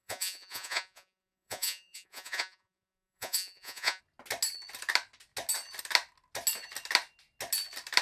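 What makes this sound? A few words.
clicks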